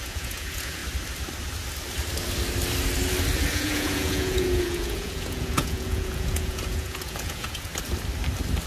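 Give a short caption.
Heavy typhoon rain falling steadily, with scattered clicks of drops and a low rumble of wind on the microphone.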